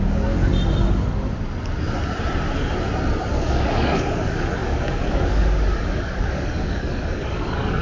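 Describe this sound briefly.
Street traffic: a steady rumble of motor vehicles running and passing, with voices of passers-by.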